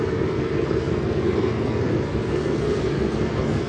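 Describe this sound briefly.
Pusher tug's diesel engines running with a steady low drone as they push a barge.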